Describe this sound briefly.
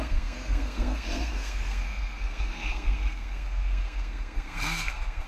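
KTM 300 two-stroke dirt bike engine being ridden hard, the revs rising and falling over and over as the throttle is worked. A few sharp knocks and clatters sound over it.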